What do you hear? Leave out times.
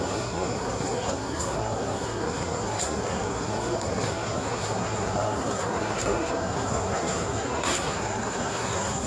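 Crickets trilling steadily in prairie grass: a faint, continuous high-pitched chorus, over a low, even rustle of walking and handling.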